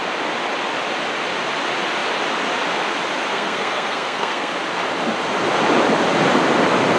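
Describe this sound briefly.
Calm ocean waves breaking on the shore.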